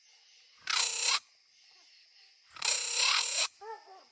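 Coonhound barking treed at the base of the tree: one loud bark about a second in, then two more close together around three seconds, with fainter short cries near the end.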